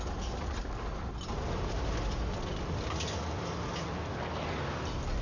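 Ford Bronco driving fast over a dirt track: a steady low rumble of engine, tyres and wind, with scattered sharp ticks of stones and grit.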